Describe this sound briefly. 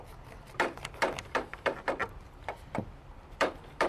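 Hand hammer striking the timber of a wooden boat hull.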